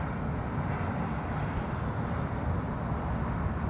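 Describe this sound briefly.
Steady low rumble of distant city traffic.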